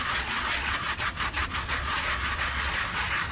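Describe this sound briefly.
Wet makeup brush bristles scrubbed rapidly back and forth against a textured brush-cleaning pad, a fast scratchy rubbing.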